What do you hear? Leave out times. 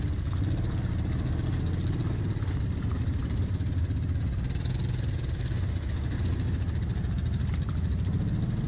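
Quad (ATV) engine running steadily at low throttle while crawling along a rutted mud trail.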